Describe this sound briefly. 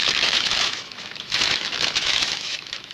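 A Burger King paper bag being opened and rummaged through, crinkling and rustling in several bouts as a paper napkin and a cardboard burger box are pulled out.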